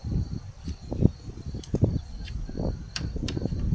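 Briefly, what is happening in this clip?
Wind buffeting the microphone in uneven gusts, over a steady high chirring of insects and a few sharp clicks.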